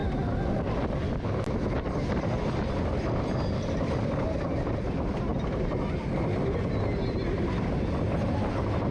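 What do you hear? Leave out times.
Wind buffeting the microphone over the steady rumble of a roller coaster train running along its track.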